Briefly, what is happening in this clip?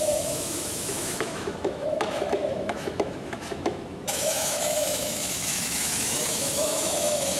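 Gloria Pro 5 hand-pumped pressure sprayer hissing steadily as it sprays a liquid onto a concrete-caked metal box.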